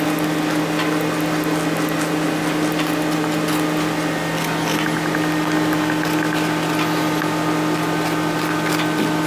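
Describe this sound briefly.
Young white dwarf lop rabbit nibbling a piece of raw carrot held in a hand: faint, irregular crunching clicks as it bites and chews, over a steady low hum.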